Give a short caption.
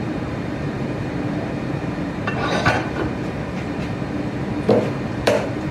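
Bench arbor press being worked by hand to press a rubber dust seal into a Classic Mini brake caliper through a small wooden block. It gives scattered metallic clicks and knocks.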